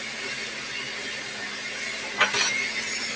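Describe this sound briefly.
Kitchen tap water running steadily into the sink while blender smoothie residue is rinsed off.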